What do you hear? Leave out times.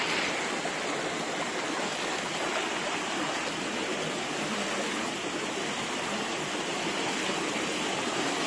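Shallow stream rushing and splashing over rocks, a steady water noise.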